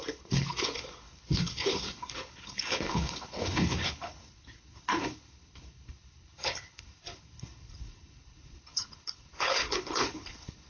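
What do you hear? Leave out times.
Water poured from a plastic jerrycan into a black kettle in several spells, with knocks and clinks as the kettle and can are handled.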